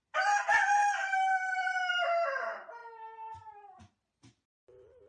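A rooster crowing: one loud, long call lasting about three and a half seconds, its pitch slowly falling toward the end. A few short knocks follow, then a quieter, wavering call near the end.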